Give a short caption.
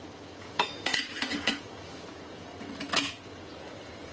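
Clicks and light clatter of a stainless steel kettle's snap-fit lid and plastic limescale filter being handled and fitted.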